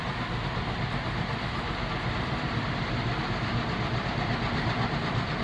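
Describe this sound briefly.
Several ALCO-type diesel locomotives working in multiple at the head of a heavy freight train, their engines chugging with a rhythmic low beat.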